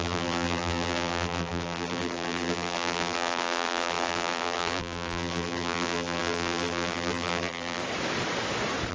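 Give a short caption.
Waterfall: a loud, steady rush of falling water, with the deepest rumble swelling and dropping back now and then.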